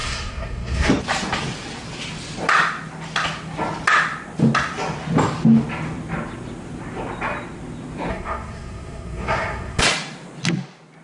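Crosman pellet gun being handled and fired: a run of sharp clicks and knocks, then the sharpest crack about ten seconds in, with a second crack just after it.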